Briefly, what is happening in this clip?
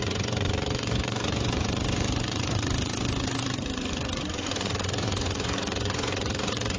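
Single-cylinder power-tiller engine running steadily under load at road speed, with a rush of wind and road noise.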